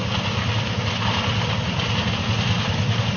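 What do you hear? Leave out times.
John Deere 6620 combine running steadily as it harvests corn: the drone of its turbocharged diesel engine mixed with the whir of the header and threshing machinery. It grows gradually louder as the machine comes closer.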